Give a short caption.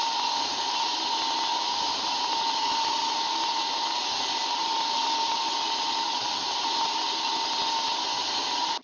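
Drilling machine's spindle running steadily with a high-pitched hum, drilling the dot holes in a steel cube.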